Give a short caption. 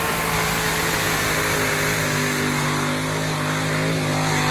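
Competition pulling tractor's engine revving up under full load as it launches with the weight-transfer sled.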